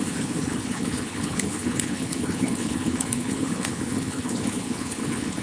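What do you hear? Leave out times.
Open wood fire burning under a lidded cooking pot: a steady low rumble with scattered sharp crackles and pops from the burning wood.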